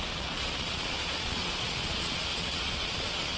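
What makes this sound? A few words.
hiss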